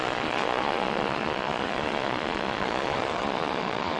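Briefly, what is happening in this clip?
Steady rushing of running river water, an even hiss with no change in level.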